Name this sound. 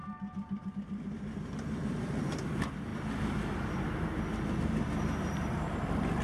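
locomotive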